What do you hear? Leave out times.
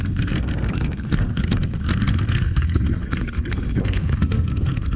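Mountain bike with knobby Maxxis Ardent tyres riding over a dry dirt trail, heard from a handlebar-mounted camera: a steady low rumble of rolling and wind on the microphone, with frequent rattles and clicks as the bike runs over bumps.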